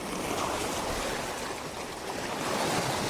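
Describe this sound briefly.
Small waves washing over a lava-rock shore, a rushing noise that swells and fades, with wind rumbling on the microphone.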